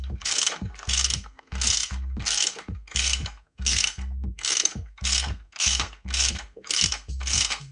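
Ratchet wrench swung back and forth in short strokes, its pawl clicking in a quick burst about twice a second as it runs a bolt down into the engine.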